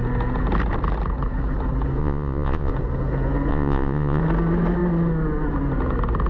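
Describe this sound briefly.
125cc TaG two-stroke kart engine heard onboard at racing speed.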